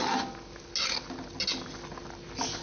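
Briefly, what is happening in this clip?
Metal spatula scraping and clinking against a steel wok as it stirs a simmering fish stew, in irregular strokes over a faint steady hum.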